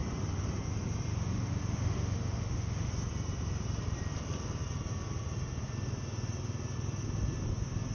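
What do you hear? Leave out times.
Engines on a steady uphill climb: a Scania 380 double-decker coach's engine running just ahead, mixed with the engine of the following motorcycle. A thin whine slowly rises and falls in pitch over the noise.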